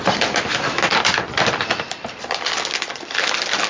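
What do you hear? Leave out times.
Plastic packaging of dry cat food crinkling and crackling as it is handled.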